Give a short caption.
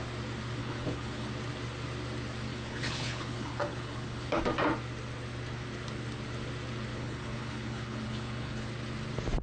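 Whole squid sizzling on a ridged stovetop grill pan over a gas burner: a steady hiss.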